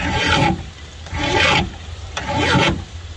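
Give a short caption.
Flat file rasping across the steel rakers (depth gauges) of a chainsaw chain to lower the raker depth.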